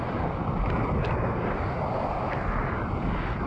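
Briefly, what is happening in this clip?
Water rushing and splashing around a surfboard as a surfer paddles, picked up by a GoPro held in the surfer's mouth, with wind on the microphone.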